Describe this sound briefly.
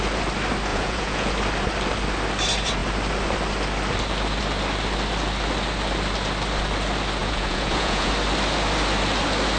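Steady heavy rain falling on a vehicle, heard from inside.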